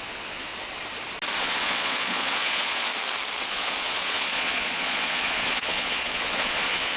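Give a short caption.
Pork frying in a wok, a steady dense sizzle as the pieces are stirred with a wooden spatula. The sizzle drops away and comes back abruptly several times, with a few sharp clicks and knocks in the latter part.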